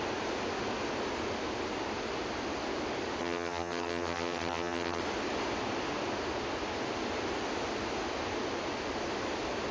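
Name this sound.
dam spillway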